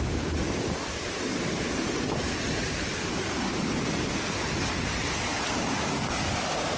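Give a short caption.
Rain and the steady rush of a creek in muddy flash flood.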